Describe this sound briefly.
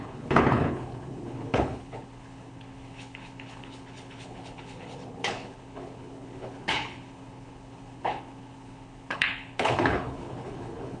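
Pool balls on a billiard table: a cue tip striking the cue ball, balls clacking into each other and dropping into pockets, about two dozen sharp knocks at uneven intervals, some in quick clusters. A steady low hum runs underneath.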